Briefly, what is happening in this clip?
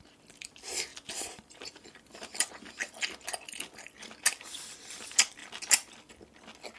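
Close-miked chewing of boiled webfoot octopus.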